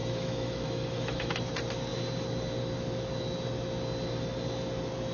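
A few quick, uneven clicks of computer keyboard keys about a second in, over a steady electrical hum and hiss.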